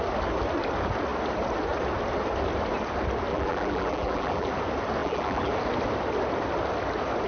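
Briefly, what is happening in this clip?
Forest stream running over rocks: a steady, even rush of flowing water.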